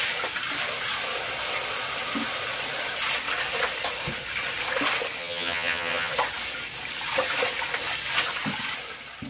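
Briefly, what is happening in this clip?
Kitchen tap running steadily into a stainless steel sink while hands rub and swish bunches of garlic chives under the stream, with small irregular splashes.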